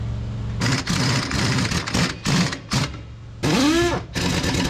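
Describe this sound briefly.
Pneumatic impact wrench on a tractor-sized wheel's nuts, run in repeated short bursts whose whine rises and falls with each pull of the trigger.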